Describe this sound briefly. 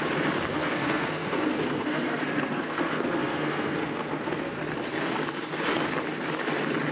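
Continuous rushing noise of a fat bike riding a packed-snow trail: wind over the handlebar camera's microphone mixed with the wide tyres rolling on snow, steady throughout.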